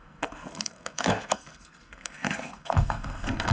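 Cardboard snack box being torn open at its perforated flap, followed by crinkling foil snack packets being handled inside it, in a series of sharp cracks and rustles.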